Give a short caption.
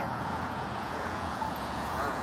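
Steady road traffic noise, a continuous rush of passing cars with no breaks.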